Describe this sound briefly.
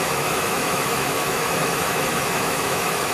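Defort DEK-317-F glass electric kettle heating a full load of water.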